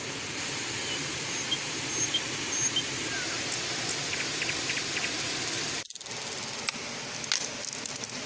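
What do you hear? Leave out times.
Steady rush of a small river's flowing water, with a few short high chirps and light taps over it.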